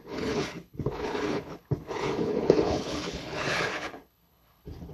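A hand rubbing and sliding over a sheet of paper lying on a table, in three stretches of rustling, the last and longest about two seconds, then stopping.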